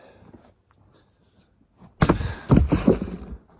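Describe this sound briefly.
Axe splitting firewood on a chopping block.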